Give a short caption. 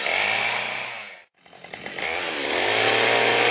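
Brand-new Husqvarna 572XP 70cc two-stroke chainsaw, in its break-in, running at high revs with its pitch wavering under load.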